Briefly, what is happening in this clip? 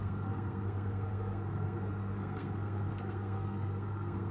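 Steady low hum and drone of a locomotive heard from inside its cab as the train runs along the line.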